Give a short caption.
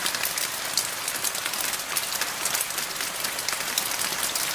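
Steady rainfall.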